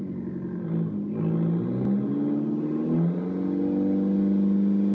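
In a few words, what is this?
car engine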